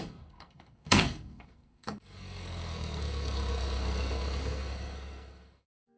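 Doors of a military vehicle slammed shut twice, about a second apart, then a click and the vehicle's engine running, swelling and then dying away just before the end.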